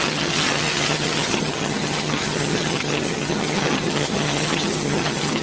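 Heavy rain and strong storm wind beating on a moving car, heard from inside the cabin: a steady, dense rush with no breaks.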